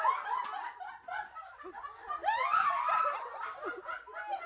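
A group of women laughing together, several voices at once, with loud peaks at the start and again about two and a half seconds in.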